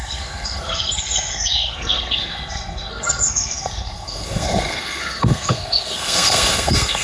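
Small birds singing in quick runs of short, falling high chirps over a low outdoor rumble. A sharp knock comes about five and a half seconds in, and a fainter one near the end.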